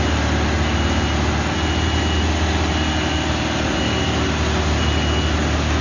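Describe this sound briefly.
Genie S-85 telescopic boom lift's engine running steadily.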